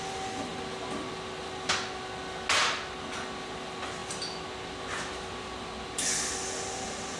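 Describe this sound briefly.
MIG welder laying a short practice bead on a scrap steel tube.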